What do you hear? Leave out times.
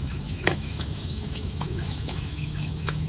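Insects chirring in a steady, high, pulsing trill, with scattered faint clicks and a low steady rumble underneath.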